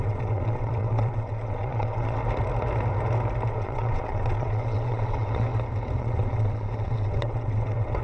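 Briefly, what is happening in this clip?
Steady low rumble of wind buffeting and tyre-on-pavement noise, picked up by a handlebar-mounted GoPro Hero 4 on a moving bicycle.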